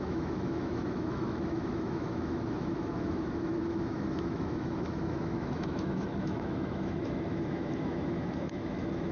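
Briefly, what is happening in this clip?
Steady cabin noise in a Boeing 747-400 taxiing: the engines and airflow give an even hum with one constant droning tone.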